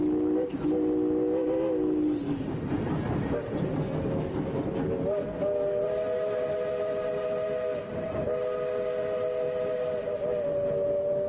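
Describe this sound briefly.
Steam locomotive whistle sounding a chord of several notes.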